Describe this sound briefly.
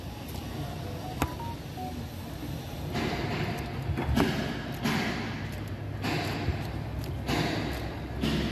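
A large knife slicing and chopping through a tuna on a thick wooden chopping block.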